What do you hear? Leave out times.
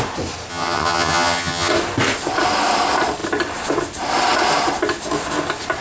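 Hands working small parts at a workbench.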